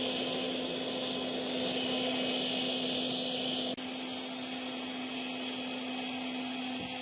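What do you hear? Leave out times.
Homemade gas forge burning steadily: a continuous rushing roar with a constant hum.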